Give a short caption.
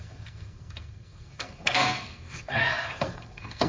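A socket on an extension being fumbled into an engine's spark plug hole by hand: scattered scrapes, light metal clicks and rustling.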